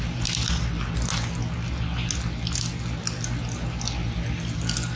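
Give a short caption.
Wood fire crackling in a metal fire ring: a log over glowing embers gives off irregular sharp pops and snaps.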